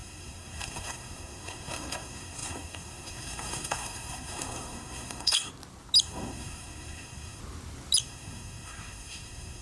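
Swallows at a nest calling: short, high, squeaky chirps, with three loud ones in the second half over faint twittering and soft clicks.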